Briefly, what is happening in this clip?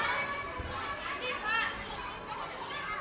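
Many children playing, their high voices shouting and chattering over one another without a break.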